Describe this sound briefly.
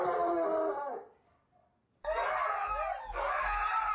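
Dog howling.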